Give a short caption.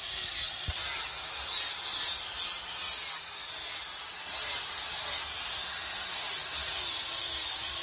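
Handheld electric angle grinder grinding steel knife blades, its high whine wavering in pitch as the disc bites into the metal and eases off.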